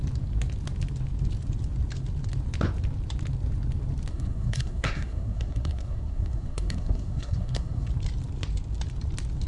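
Wood fire crackling in a fireplace: a constant scatter of small snaps, with two louder pops about two and a half and four and a half seconds in, over a steady low rumble.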